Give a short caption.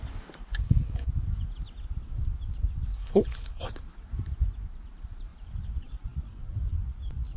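Low, uneven rumble of noise on the microphone, with a few faint clicks.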